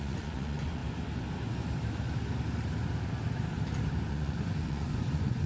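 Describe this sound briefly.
Low, steady rumble of a diesel locomotive hauling a passenger train as it approaches slowly.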